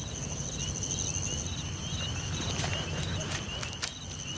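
Crickets chirping steadily in a rapid, pulsing high-pitched trill, over a low background rumble, with a few scattered faint clicks.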